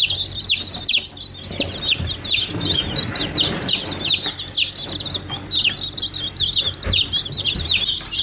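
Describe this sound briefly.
A brood of day-old chicks peeping nonstop: many high, short peeps overlapping, each sliding down in pitch, with a couple of brief lulls.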